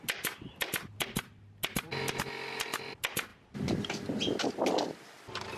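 Corded electric staple gun firing a quick run of about a dozen sharp snaps, driving staples through landscape fabric into the wooden frame of a raised bed. Near the end, a rushing, scraping noise of soil sliding out of a tipped wheelbarrow.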